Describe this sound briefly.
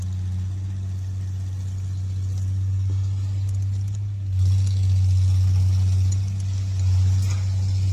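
Light metallic clinking and rattling of the pistons, brass slippers and retainer plate of a Cat 424B hydraulic pump's rotating group as they are handled and fitted, with a few sharp clinks. A steady low hum runs underneath, with stretches of hiss at times.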